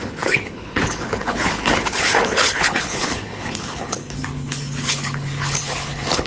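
Handling noise from packing a plastic tiffin box into a fabric school backpack: scattered rustles, scrapes and light knocks. A low steady hum joins about halfway through.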